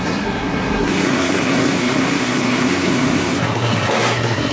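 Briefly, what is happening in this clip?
Engines running in a series of short cuts.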